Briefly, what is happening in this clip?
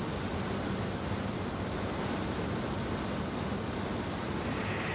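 Steady aircraft noise.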